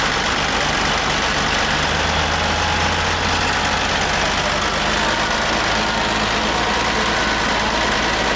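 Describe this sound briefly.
Heavy diesel engines of a crawler bulldozer and a semi-truck idling steadily.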